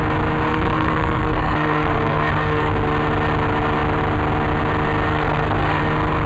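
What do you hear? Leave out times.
Snowmobile engine running at a steady, even speed, loud and close from on board as it pulls a trail groomer through the snow. Its pitch wavers only slightly.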